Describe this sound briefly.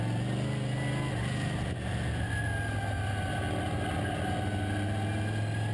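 Late model stock car's V8 engine heard from inside the cockpit, running at race speed.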